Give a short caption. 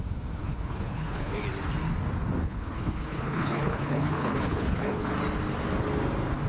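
Road traffic on a busy street: a steady rumble of passing vehicles.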